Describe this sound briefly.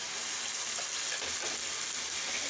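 Onion-tomato masala frying with a steady sizzle in a non-stick kadai.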